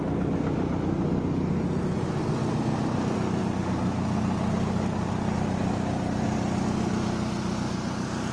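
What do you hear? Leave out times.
Fiat 780 R tractor's diesel engine idling steadily.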